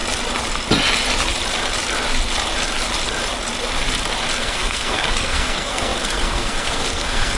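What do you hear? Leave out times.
Mountain bike riding along a trail, heard as a steady wind-and-riding rumble on the camera microphone with a jittery level, and a few sharp clacks from the bike.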